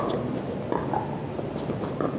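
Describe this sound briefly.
Pickleball rally: paddles striking the plastic ball.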